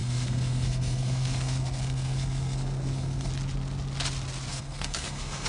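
A steady low motor hum that fades away about four and a half seconds in, over plastic wrapping crinkling as folded pop-up hampers are pulled out of their packaging. The crinkling is sharpest near the end.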